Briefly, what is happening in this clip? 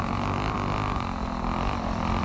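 Stage 3 modified Predator 212 single-cylinder four-stroke engine running hard on a go-kart, heard close up from a kart-mounted camera. Its note rises and falls a little with the throttle around the lap.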